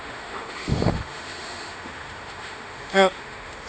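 Steady outdoor hiss on a small action-camera microphone, with one short low rumble about a second in, like a gust or a knock against the camera. A man's brief 'Oh' comes near the end.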